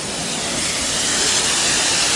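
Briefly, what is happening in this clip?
A steady, loud hiss with no clear tone.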